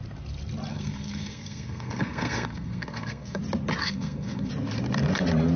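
A brush scrubbing a rusty bevel-gear spindle in a tub of liquid: splashing and sloshing, with a few sharp knocks of the brush against the metal. Near the end a low droning tone with overtones comes in.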